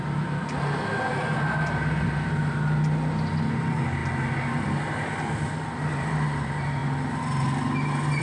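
Steady low machine hum with a thin, even whine above it, and a few faint light clicks of small metal parts being handled.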